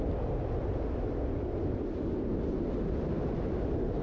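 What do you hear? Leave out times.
Wind rushing over the camera microphone in wingsuit flight: a loud, dense, low rumble.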